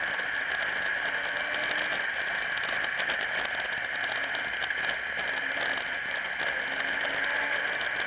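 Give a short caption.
Race car engine running at racing speed, its pitch rising and falling through the corners, heard from a camera on the car's hood under a strong steady rushing noise.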